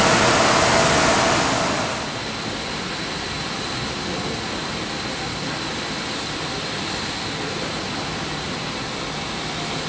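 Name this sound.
hiss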